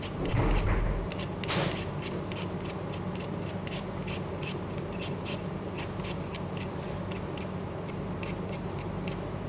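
Hand peeler scraping the skin off a raw potato in quick, repeated short strokes. A louder knock comes about half a second in.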